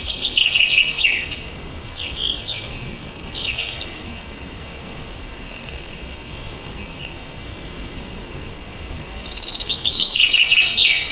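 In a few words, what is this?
songbird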